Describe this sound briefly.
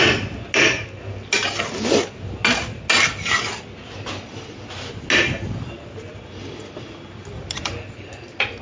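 Metal spatula stirring and knocking against an aluminium kadhai of paneer chilli gravy.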